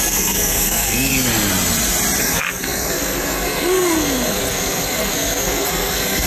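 Steam hissing steadily as it vents from a pipe beside the vertical cylinders of a standing Shay geared steam locomotive. A sharp click comes about two and a half seconds in, and the hiss is a little quieter after it.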